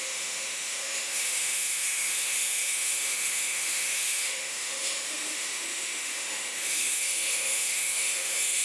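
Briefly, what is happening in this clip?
Steady machine noise: a constant hiss with a steady hum underneath, brightening briefly a few times.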